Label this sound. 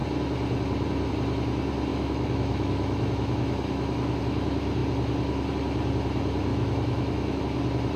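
washing machine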